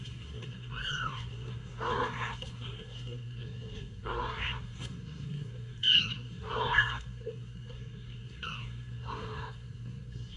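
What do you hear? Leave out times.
Young kittens mewing.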